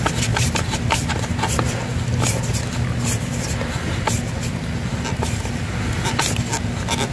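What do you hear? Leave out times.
A nut driver turning the screw of a worm-gear hose clamp, tightening a vacuum hose onto a sump pump's outlet.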